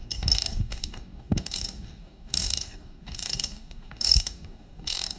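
Socket ratchet wrench clicking in short repeated bursts, roughly one a second, as each back-stroke of the handle turns a bolt on a scooter's passenger foot peg mount.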